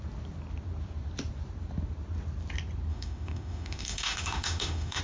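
Plastic wrapping on an L.O.L. Surprise toy ball being bitten and torn open, with sharp crinkling and tearing snaps starting about four seconds in after a few faint clicks.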